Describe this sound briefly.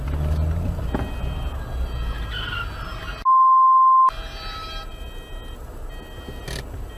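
In-cabin road and engine noise from a car driving at speed on a highway.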